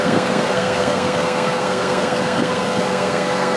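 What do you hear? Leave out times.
Compact track loader's diesel engine running steadily under load while its hydraulic auger drive turns a steel ground screw into dry soil.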